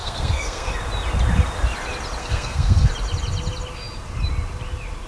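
Songbirds singing: rapid high trills and scattered chirps, over irregular low rumbles of wind gusting.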